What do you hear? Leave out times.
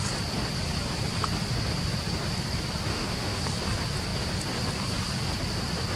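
Steady, high-pitched drone of insects in the forest.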